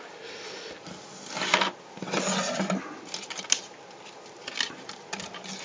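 Handling noise from the plastic parts of an LED panel light and a loose strip of LED tape being moved about by hand. It comes as a few bursts of rustling and scraping in the first three seconds, then scattered light clicks.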